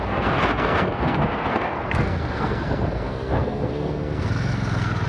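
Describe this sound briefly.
A vehicle's engine running at road speed under heavy wind buffeting on the microphone.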